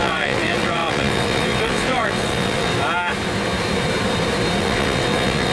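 Steady drone and high whine of a GE CF6 turbofan running on an A300-600, heard inside the cockpit just after start, its exhaust temperature having peaked at 512 and now coming down as it settles. Voices come in briefly a few times over it.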